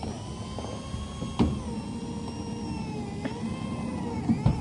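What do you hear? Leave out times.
Electric drill running at changing speed, its whine wavering up and down as it drives roofing screws into uPVC roof sheets.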